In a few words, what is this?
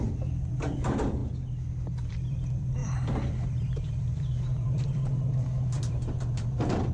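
truck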